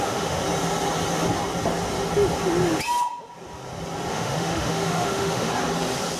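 Steam hissing loudly from LSWR M7 tank locomotive 30053. The hiss cuts off abruptly about three seconds in, then builds back up over the next second.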